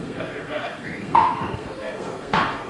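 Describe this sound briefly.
Indistinct background voices, with a few short sharp knocks.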